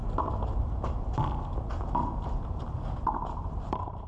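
Handball rally: a rubber handball smacked by hand and striking the concrete wall, five sharp hits about a second apart, each with a short ring, over a steady low rumble.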